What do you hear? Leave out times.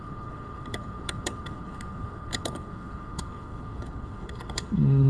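Light plastic clicks and taps as fingers work a small part in the sample compartment of a Bio-Rad SmartSpec Plus spectrophotometer, over a steady high hum.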